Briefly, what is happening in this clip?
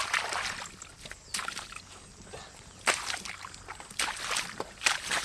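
Bare feet squelching and splashing through wet mud and shallow water, a run of irregular wet splashes as someone walks.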